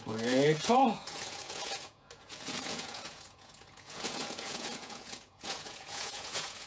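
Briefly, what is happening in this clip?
Baking paper crinkling and rustling in irregular bursts as it is handled and folded by hand.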